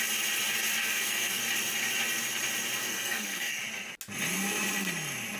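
Indian mixer-grinder (mixie) dry-grinding roasted spices and salt in its steel jar. The motor starts at once and runs at high speed for about four and a half seconds, cuts out for an instant, runs again briefly, then winds down with a falling hum near the end.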